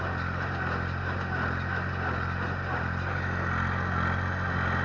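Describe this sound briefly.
Ursus C-360-3P tractor's three-cylinder Perkins diesel engine running steadily under load, driving a small square baler through the PTO while baling straw.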